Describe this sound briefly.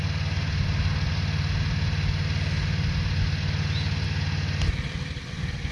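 Steady low drone of an engine idling in the background.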